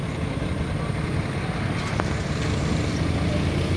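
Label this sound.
truck engine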